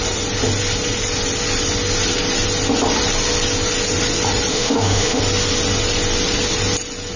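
Prawn and egg masala sizzling in a nonstick kadai while a wooden spatula stirs it, with a few short scrapes of the spatula against the pan about two and a half and four and a half seconds in. A faint steady hum runs underneath, and the sizzle drops away suddenly near the end.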